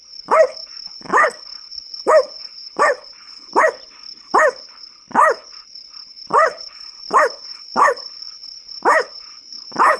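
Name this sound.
dog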